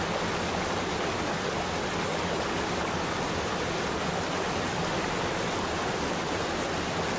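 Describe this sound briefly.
Steady rushing water.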